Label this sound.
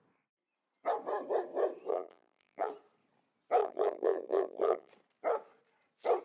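animal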